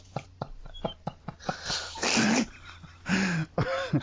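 Two men laughing: a quick run of short breathy pulses, then two louder wheezing bursts of laughter, about two seconds in and near the end.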